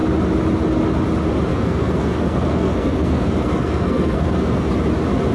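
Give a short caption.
Hydraulic excavator's diesel engine running steadily, an even low drone with no change in speed.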